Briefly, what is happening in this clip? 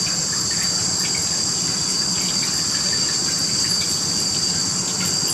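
Steady, high-pitched drone of an insect chorus with no break, with faint scattered handling clicks and rustles.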